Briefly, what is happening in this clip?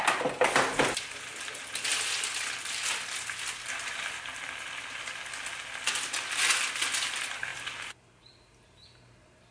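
Red sauce with rice cakes simmering and sizzling in a nonstick wok on a gas stove, with occasional clinks of a utensil against the pan. The sound comes in several separate stretches that cut off abruptly.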